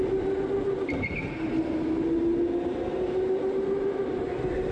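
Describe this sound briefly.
Electric go-kart's motor whining while driven, its pitch rising and falling with speed, over rumbling tyre and chassis noise.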